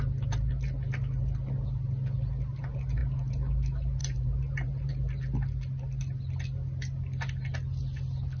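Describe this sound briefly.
Cats eating wet food off paper plates, with faint irregular clicks of chewing and licking and a few sharper clicks, over a steady low hum.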